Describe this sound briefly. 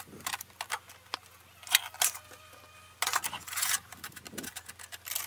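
A combination shear, brake and slip-roll sheet-metal machine being worked by hand. First come scattered sharp metallic clicks and clanks as a thin metal sheet is handled and positioned.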